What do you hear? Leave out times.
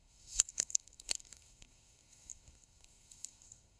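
Gloved hands handling a coiled USB-C cable and its wrap bands: soft rustling and crinkling, broken by sharp clicks.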